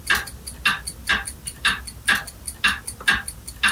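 Light clicks of a laptop keyboard key tapped over and over, about twice a second, as a key is pressed repeatedly during start-up.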